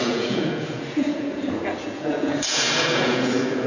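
Steel practice longswords striking blade on blade: a sharp clash right at the start and a louder one about two and a half seconds in that rings and fades over about a second. Voices and a short laugh underneath.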